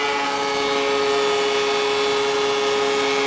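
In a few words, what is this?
thickness planer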